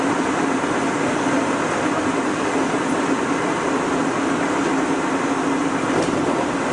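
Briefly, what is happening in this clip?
Nagoya Municipal Subway 3000-series electric train running at steady speed, a continuous rumble of wheels and running gear heard from inside the front car.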